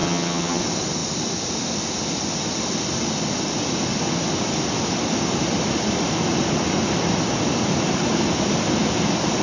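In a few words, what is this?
rushing water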